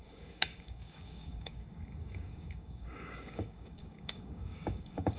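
Snap ring pliers clicking faintly against a small horseshoe-shaped snap ring on a lathe change-gear shaft: a handful of sharp metal ticks, one early and a cluster in the second half.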